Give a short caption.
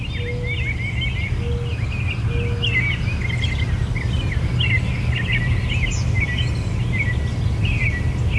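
Outdoor ambience of several birds singing at once, a busy chorus of quick chirps and short phrases, over a steady low rumble.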